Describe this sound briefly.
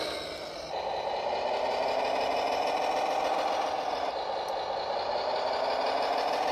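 Drive of a remote-control Claas Axion model tractor running under load as it pulls a round baler through sand.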